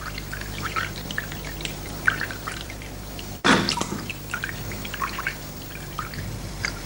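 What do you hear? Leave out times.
Tap water running into a bathroom sink.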